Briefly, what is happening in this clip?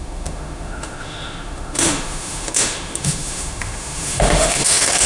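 Scattered clicks and knocks of small tools and phone parts handled and set down on a wooden desk.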